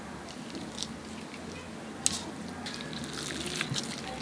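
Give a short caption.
Hands in disposable gloves shaping mashed sweet potato into small ovals: soft squishing and crinkling of the gloves, with scattered light clicks and taps.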